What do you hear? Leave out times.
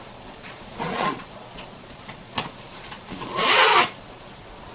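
Nylon zipper on a soft-shell suitcase rasping in four short strokes as the still-locked zipper pulls are run along the split zipper, meshing its teeth together again.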